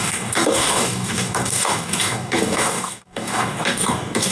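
Metal spoon scraping and knocking against the inside of an aluminium pressure cooker as mutton pieces are stirred and fried, in repeated, irregular strokes.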